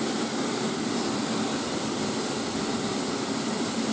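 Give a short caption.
Steady loud hiss of steam from the steam locomotive GWR No 4079 Pendennis Castle, standing at the platform.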